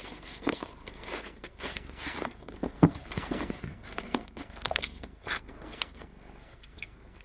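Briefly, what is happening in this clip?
Close-miked handling of a small cardboard box and small objects: crinkling and rustling of card and paper, broken by many sharp clicks and taps.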